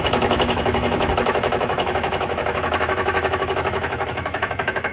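Elliott horizontal milling machine with a large cutter on its horizontal arbor, slowly face-milling the cut end of an aluminium Kawasaki Z1 cylinder head. A steady machine sound with a rapid, even pulsing.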